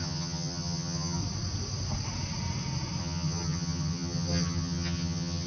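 Steady high-pitched drone of insects, crickets or cicadas, over a low steady rumble.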